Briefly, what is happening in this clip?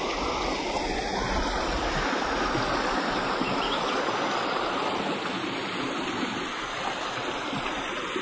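Shallow rocky stream flowing over stones, a steady wash of running water.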